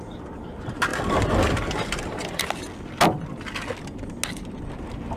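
Car crash heard from inside a following car over steady road noise. A crunching rush starts about half a second in, then come three sharp knocks, the loudest about three seconds in.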